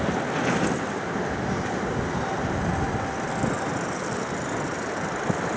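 Wind buffeting the microphone: a steady, low rushing rumble with a brief sharp knock near the end.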